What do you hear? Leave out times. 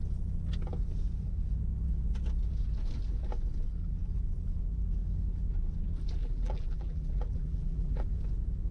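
Toyota 4Runner's 4.7-litre V8 engine running steadily at low revs, with scattered clicks and rattles from the truck moving over a rough trail.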